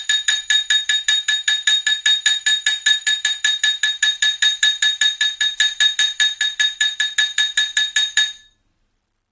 Sound effects > Other
Glass applause 23
Tascam, wine-glass, XY